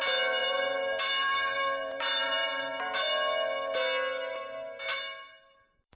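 A bell struck about six times, roughly once a second, each stroke ringing on over the next, the ringing fading out near the end.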